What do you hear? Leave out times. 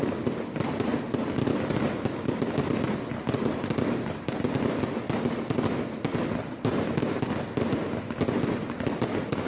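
Fireworks display: aerial shells bursting in a dense, continuous barrage of overlapping bangs, with hardly a gap.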